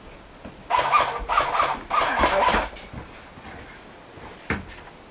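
Airsoft electric rifle firing three short full-auto bursts of about half a second each, starting about a second in, followed by a single sharp click near the end.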